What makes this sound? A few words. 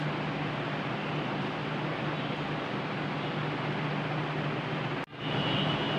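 background noise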